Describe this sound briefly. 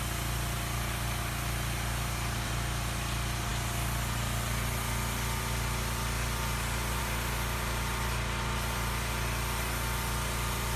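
Pressure washer running with a steady motor drone under the hiss of its water jet spraying a wooden fence.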